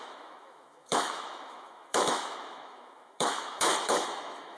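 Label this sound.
rifle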